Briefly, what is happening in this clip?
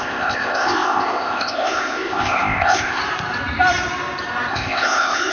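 Basketball being dribbled on a hardwood gym floor during a game.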